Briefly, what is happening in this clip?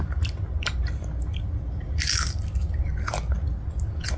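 A child biting and chewing crisp keropok (fried cracker), with irregular crunches.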